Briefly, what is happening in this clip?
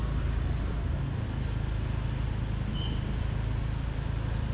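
Road traffic: cars running past in the street, a steady low rumble with dense noise above it.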